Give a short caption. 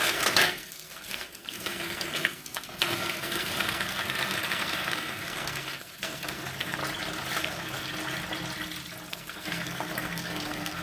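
Kitchen tap running into a stainless steel sink, splashing over hands and brass cartridge cases as the cases are rinsed.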